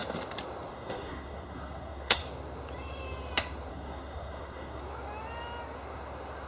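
Two sharp hand claps about a second and a half apart, the double clap of Shinto worship before a shrine, then a short rising-and-falling cat meow about five seconds in.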